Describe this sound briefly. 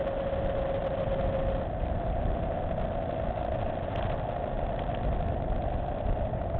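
Motorcycle engine running at a steady cruising speed on the road, its note holding one pitch over a constant rushing noise.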